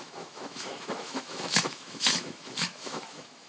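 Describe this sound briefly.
A puppy tearing at a pillow.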